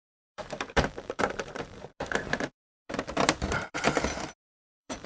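Plastic rear cover of an HP all-in-one PC clicking and scraping as a nylon pry tool is worked into its seam to release the clips. The sound comes in four short bursts of crackly clicks.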